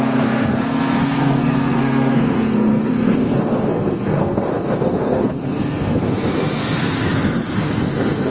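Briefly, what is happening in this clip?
Small hovercraft's engine and rear ducted propeller running.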